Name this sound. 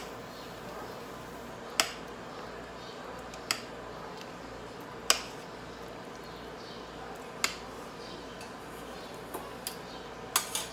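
spoon and pot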